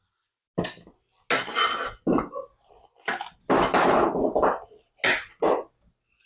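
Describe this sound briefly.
Chef's knife slicing bell peppers on a wooden cutting board: separate knocks of the blade onto the board.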